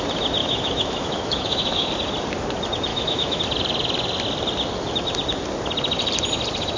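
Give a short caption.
Outdoor nature ambience.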